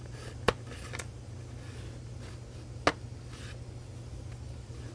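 Sharp clicks as the clipped-in bottom cover of a Dell XPS 15 9500 laptop is pried loose: a loud snap under a second in, a fainter click just after, and another loud snap about three seconds in, over a steady low hum.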